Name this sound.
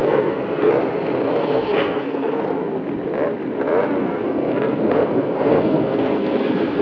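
motorcycle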